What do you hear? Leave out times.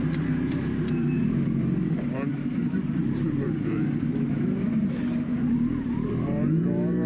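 Kawasaki Z900's inline-four engine revved in repeated blips while stopped, its pitch rising and falling with each blip, over voices of a crowd around it.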